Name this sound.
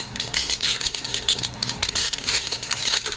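card pack wrapper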